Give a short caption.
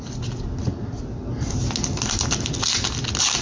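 A trading-card pack wrapper being torn open and crinkled.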